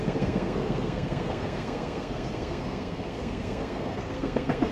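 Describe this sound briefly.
Container freight train rolling past, its wagons' wheels clattering rhythmically over the rail joints. The clatter swells and eases in waves as groups of wagons go by.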